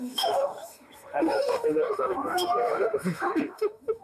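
People talking close by, with light clinks of tableware scattered through the talk.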